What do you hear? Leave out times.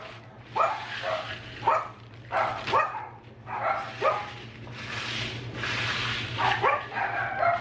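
Pet dogs barking and yipping again and again in short separate calls.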